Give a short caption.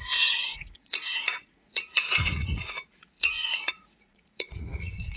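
Metal fork scraping and clinking on a plate while gathering up the last crumbs: several short scrapes, each starting with a sharp clink, in about five rounds. Two stretches of low dull rumbling under the scrapes.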